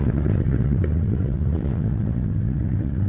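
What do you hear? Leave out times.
Dodge Viper's V10 engine running steadily as the car cruises slowly, with wind buffeting the microphone.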